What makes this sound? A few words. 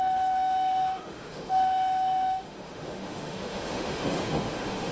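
train horn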